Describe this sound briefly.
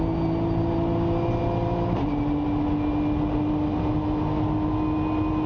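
Nissan GT-R Nismo GT3's twin-turbo V6 heard from inside the cockpit, pulling hard with the pitch climbing slowly.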